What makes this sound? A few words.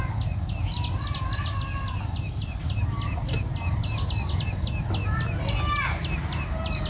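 chirping animal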